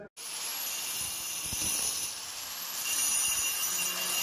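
Angle grinder fitted with a diamond hole-saw (core) bit, running and cutting a round hole in a stair tile for a railing pillar. It gives a loud, steady whine with a grinding rasp, starting just after a short break near the start.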